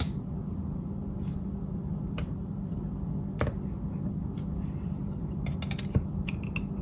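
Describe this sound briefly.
Small, sharp metal clicks and taps, irregularly spaced, from a thin pick or screwdriver working the parts inside a brass mortise lock case, over a steady low hum.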